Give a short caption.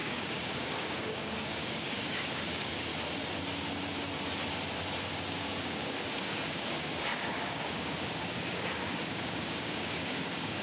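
Steady machine noise of a coated-sand foundry molding line running, its flasks carried along the conveyor track.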